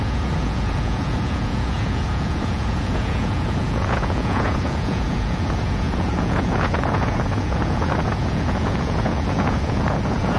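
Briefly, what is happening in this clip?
Thames Clipper river-bus under way: steady engine and water noise.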